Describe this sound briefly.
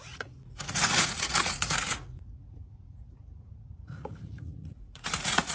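Hand handling of straw pouches and packaged straws while packing an order.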